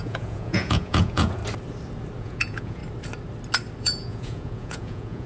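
About ten sharp metal clicks and clinks from an old Zippo lighter's metal case and parts being worked on by hand with pliers at a bench, spread unevenly, with a quick run of four loud ones about a second in.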